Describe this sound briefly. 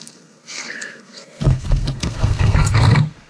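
Rustling and handling noise: a short rustle as mushrooms go into a woven basket.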